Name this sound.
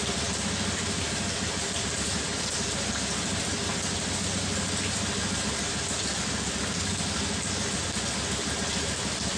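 scooter engine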